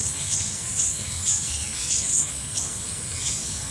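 Evening outdoor ambience: a small creature chirping over and over, a short high note falling in pitch about twice a second, over a faint steady background hiss.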